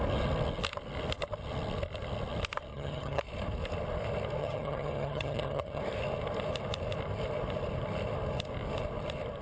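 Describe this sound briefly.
Wind rushing over a handlebar-mounted GoPro and tyre rumble from a bicycle rolling over pavement, with frequent small clicks and rattles from the bike and mount.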